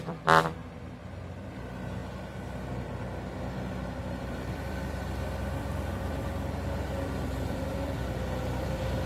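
Two short, loud horn honks, then a truck loaded with oil palm fruit bunches climbing the hill under load, its engine growing steadily louder as it comes closer.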